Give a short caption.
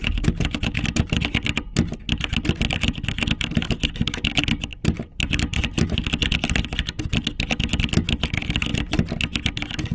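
Dense, rapid clicking.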